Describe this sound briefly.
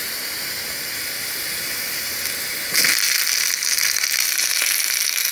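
Chopped onion and garlic sizzling in hot oil in a miniature stainless steel saucepan, with repeated scrapes and knocks of a small wooden spatula stirring against the pan.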